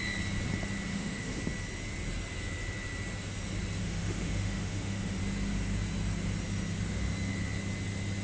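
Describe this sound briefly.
Steady drone of power-plant ash-handling machinery: a low hum under a hiss.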